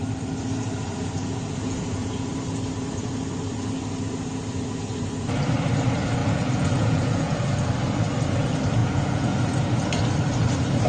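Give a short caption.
Chopped onions and garlic sizzling in oil in a frying pan over a steady low hum.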